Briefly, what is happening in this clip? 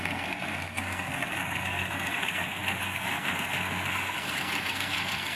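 Kubota DC-70 Plus rice combine harvester running steadily: diesel engine and machinery.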